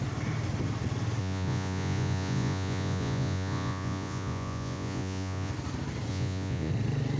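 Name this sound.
motorcycle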